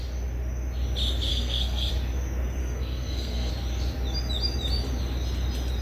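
Night insects chirping in short runs of quick, high-pitched pulses, about five a second, with a few higher stepped chirps later on, over a steady low hum.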